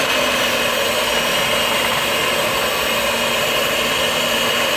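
Electric hand mixer running at a steady speed, its twin beaters whisking pancake batter in a glass jug; the motor is switched off right at the end.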